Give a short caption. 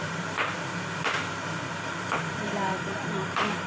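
Chef's knife chopping peeled patola (angled luffa) into chunks on a cutting board.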